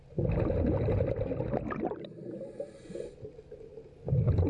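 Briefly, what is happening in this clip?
Scuba diver breathing through a regulator underwater.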